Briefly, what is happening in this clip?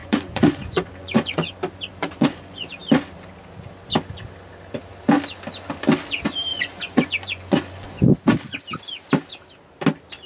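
Young hens pecking feed off the lids of upturned plastic buckets: a fast, irregular tapping of beaks on plastic, like drumming, with soft clucks now and then.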